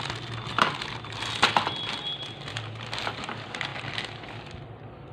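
Thin clear plastic bag crinkling and rustling in irregular crackles as it is opened and handled by hand, growing quieter near the end.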